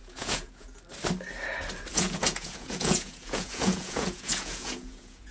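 Paper wrapping crinkling and rustling in irregular crackles as it is pulled down off a ukulele.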